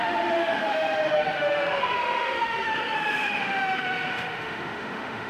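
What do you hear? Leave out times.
Busan Metro Line 2 electric train pulling into a station and braking.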